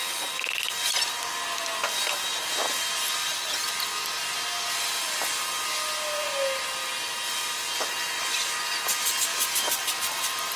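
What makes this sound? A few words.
ratchet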